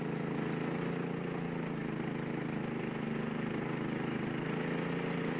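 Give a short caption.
Portable band sawmill running steadily, its gas engine humming under the hiss of the band blade cutting through a log.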